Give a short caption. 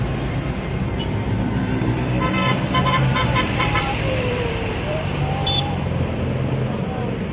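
Buses' diesel engines running as they move slowly past at close range, amid street traffic and motorcycles.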